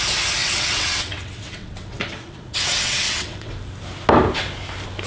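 Aerosol can of spray adhesive hissing in two bursts, one of about a second and then a shorter one, as adhesive is sprayed onto the back of a paper pattern. A thump follows near the end.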